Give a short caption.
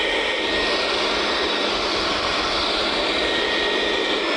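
Ryobi cordless blower running steadily.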